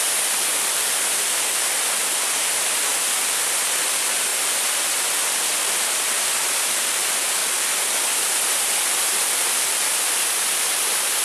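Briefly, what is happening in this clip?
Waterfall cascading down rock ledges: a loud, steady rush of falling water.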